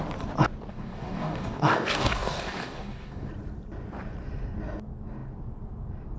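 A bass released by hand back into the pond, hitting the water with a splash about two seconds in, after a short thump a second earlier; wind rumbles on the microphone.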